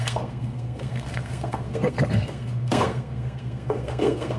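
Clicks, knocks and rustling as children handle small plastic toys and packaging, with two sharper knocks, one at the start and one about three seconds in, over a steady low hum and brief faint voices.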